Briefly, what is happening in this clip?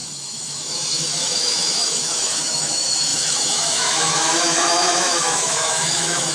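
A quadcopter's four brushless motors (HobbyKing 2210N 1000KV) with APC 9x4.7 props spinning up and flying: a loud buzzing whir with a high whine that rises and falls with throttle.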